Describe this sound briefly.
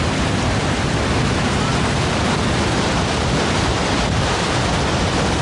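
Steady, even roar of Niagara's Horseshoe Falls, with the fast water of the river rushing over the brink.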